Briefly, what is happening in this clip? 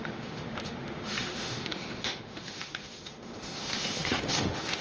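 A sheet of printer paper being folded and creased by hand on a hard floor: irregular rustling, rubbing and crinkling, with three louder knocks spread through.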